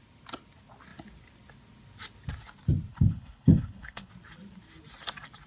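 Pokémon trading cards handled in the hands: cards slid and moved between stacks with light clicks and brief rustling scrapes. Three dull thumps come about two and a half to three and a half seconds in.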